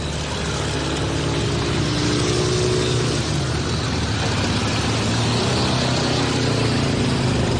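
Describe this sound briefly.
Motorcycle-with-sidecar and car engines running as the vehicles drive up, with the engine pitch rising and falling.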